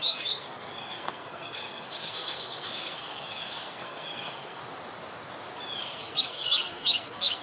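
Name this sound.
bird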